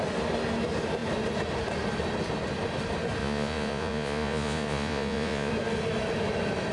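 Freight cars (covered hoppers and boxcars) rolling past, a steady, unbroken noise of steel wheels running on the rails.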